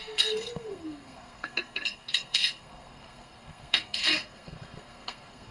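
Ceramic cup and metal cutlery clinking against a china plate as the plate is handled and lifted, a few separate clinks with a short ring. A brief squeal that holds its pitch and then falls comes near the start.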